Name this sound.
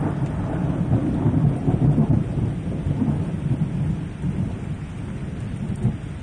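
thunderstorm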